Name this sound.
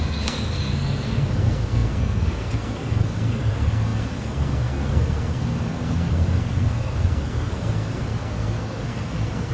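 rumble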